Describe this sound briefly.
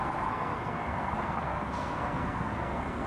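Steady rumble of vehicle engines and road traffic, with faint tones drifting slowly in pitch.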